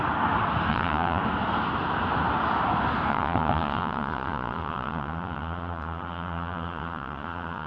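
Road traffic going by, a vehicle's tyre and engine noise that is loudest in the first half and fades away over the last few seconds.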